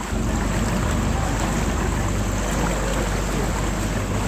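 Open river tour boat under way: the steady low hum of its motor with water and wind noise, getting a little louder about a third of a second in.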